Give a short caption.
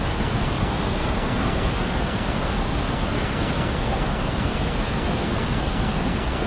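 A large waterfall's falling water, a loud, steady rush that never lets up.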